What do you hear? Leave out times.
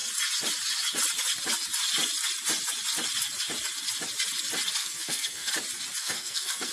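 Espresso machine steam wand hissing into milk in a stainless steel pitcher.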